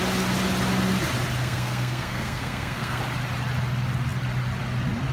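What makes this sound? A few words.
boat engine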